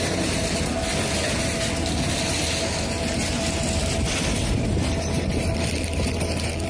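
Loaded metal platform cart rolling over rough asphalt: a steady rolling noise from the wheels, with light metallic rattling and clicks from the frame.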